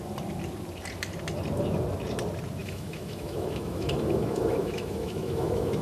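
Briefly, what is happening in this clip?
Several kittens crunching dry cat kibble.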